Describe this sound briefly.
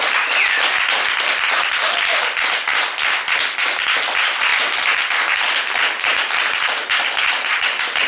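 Audience applauding at the curtain call: dense, steady clapping.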